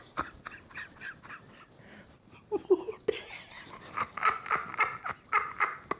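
A man laughing hard in a run of short, breathy bursts, about four a second, faint at first and louder from about halfway.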